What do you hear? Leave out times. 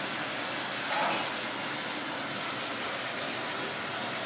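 A steady rushing noise.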